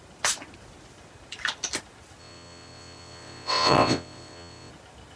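Hand-held spritzer bottle of ink and isopropyl alcohol sprayed in a few short bursts, about a second apart at first, with a louder burst and knock about three and a half seconds in.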